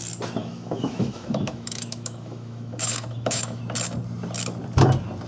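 Ratchet wrench clicking in short, irregular bursts as it tightens a car battery cable's terminal clamp onto the post. A steady low hum runs underneath.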